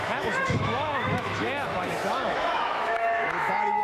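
Thudding impacts of gloved punches and kicks landing during a close-range kickboxing exchange, heard under shouting voices.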